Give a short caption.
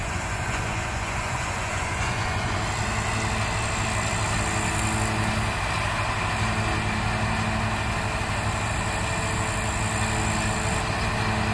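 Self-propelled UES forage harvester with its K-G-6 harvesting unit and an MTZ-1221 tractor working side by side, a steady drone of diesel engines and the chopper running under load while haylage is blown into the trailer.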